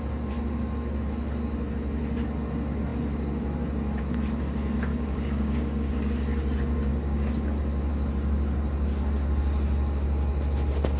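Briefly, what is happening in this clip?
Steady low machine hum.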